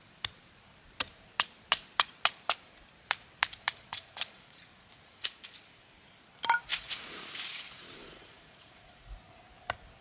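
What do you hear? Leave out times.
Wood fire crackling.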